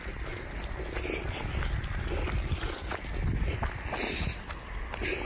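A runner's shod footsteps thudding on grass at a run, with thumps from the hand-held camera bouncing along.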